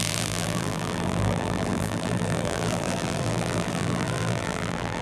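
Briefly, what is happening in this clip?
Karosa B961 articulated city bus's diesel engine pulling away and accelerating, growing louder as the bus passes. After a cut, the engine is still running.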